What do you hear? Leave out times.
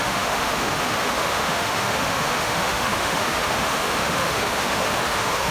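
Floodwater rushing steadily, an even hiss that does not change.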